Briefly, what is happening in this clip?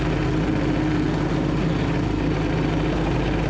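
Junior dragster's single-cylinder engine idling steadily, heard up close from the car itself.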